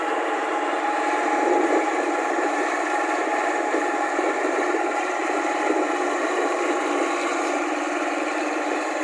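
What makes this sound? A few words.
combine harvester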